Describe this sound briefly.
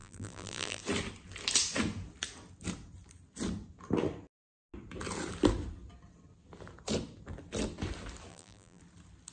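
Hands kneading, squeezing and pressing a large lump of glossy slime, giving irregular sticky squishes with flurries of small pops and crackles.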